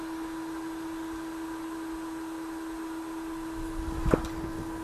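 A steady pitched hum with a fainter, higher tone above it, and a short soft knock about four seconds in.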